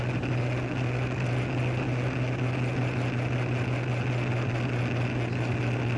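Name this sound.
scooter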